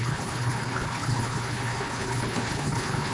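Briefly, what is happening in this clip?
Creamy beef curry simmering and bubbling in a frying pan as it is stirred with a wooden spoon, over a steady low hum.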